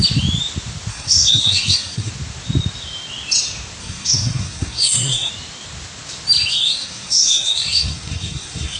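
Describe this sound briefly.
Oriental magpie-robin singing: a long, varied run of clear whistled phrases, many notes sliding up or down, with short pauses between them. A low rumbling noise runs underneath.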